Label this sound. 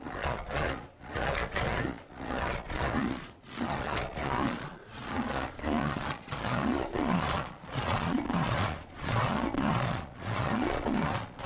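English wheel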